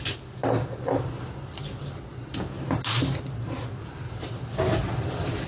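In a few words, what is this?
salt shaker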